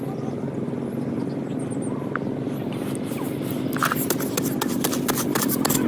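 Steady low mechanical hum, joined about four seconds in by a quick, regular run of sharp knocks, about four a second, growing louder.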